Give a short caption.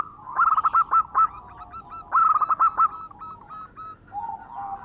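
Zebra dove (perkutut) singing.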